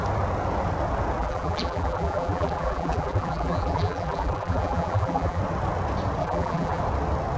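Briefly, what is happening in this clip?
Steady low background rumble and hiss, with a few faint, brief high chirps or ticks scattered through it.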